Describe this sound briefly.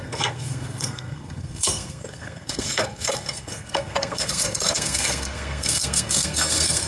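A socket wrench ratcheting in runs of quick clicks, with metal clinks of the tool, as the 12 mm bolt on a motorcycle's rear drum-brake rod is undone.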